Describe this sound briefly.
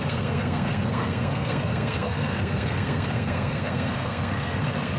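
Loaded lorry moving slowly over a broken road, heard from inside the cab: a steady low engine drone mixed with a dense rattle from the cab and body.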